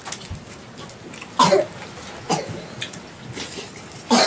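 A person coughing: two short, loud coughs nearly three seconds apart, with a fainter one in between.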